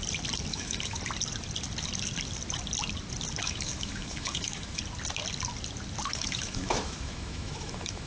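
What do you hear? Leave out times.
Wood duck drake bathing in swamp water.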